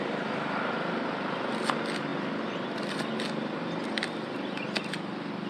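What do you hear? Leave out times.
Knife cutting a leek on a small wooden board.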